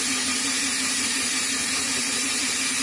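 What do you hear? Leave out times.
Cordless DeWalt drill running a drill-driven transfer pump at a constant speed, pumping gasoline out of an ATV's fuel tank through a hose.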